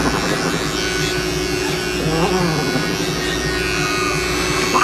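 Small electric pet hair clipper running with a steady buzz as it shaves matted fur from a long-haired cat's belly.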